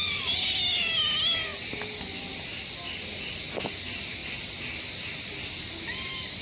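A kitten's drawn-out, wavering angry cry, lasting about two seconds at the start, then a single sharp click about three and a half seconds in and a brief faint mew near the end.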